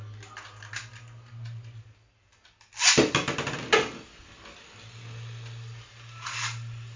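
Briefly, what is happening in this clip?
A Beyblade Burst top launched into a plastic stadium.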